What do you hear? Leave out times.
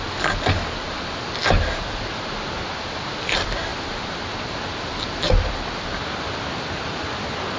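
Small hatchet chopping garlic cloves and a green chilli on a wooden cutting board.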